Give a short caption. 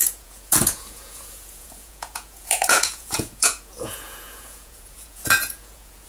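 Scattered clicks, knocks and short scrapes of hard plastic and metal parts being handled while a Miele vacuum cleaner motor is dismantled by hand.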